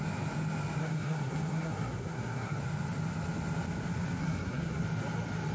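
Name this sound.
outboard motor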